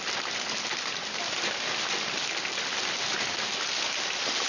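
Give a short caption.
A children's choir making rain with their hands: a dense, steady patter of many small claps, snaps and slaps that sounds like a downpour.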